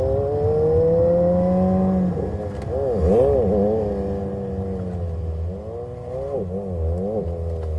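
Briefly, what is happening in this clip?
Car engine heard from inside the cabin, creeping along in slow traffic: a steady low drone at low revs.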